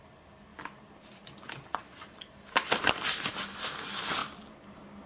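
A packet of dry kisel mix being handled and crinkling. There are a few light clicks at first, then a dense burst of crinkling from about three seconds in.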